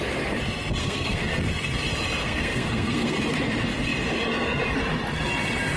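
Norfolk Southern intermodal freight train's container and trailer cars rolling past at speed, a steady rumble with the wheels clacking over the rail joints.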